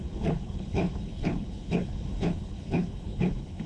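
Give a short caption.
GWR Grange class two-cylinder 4-6-0 steam locomotive heard from the footplate, working under steam at a steady pace: an even rhythm of exhaust beats over a constant hiss of steam.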